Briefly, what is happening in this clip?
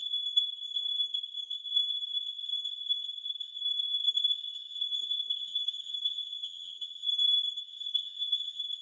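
A battery-powered smoke detector sounding its alarm.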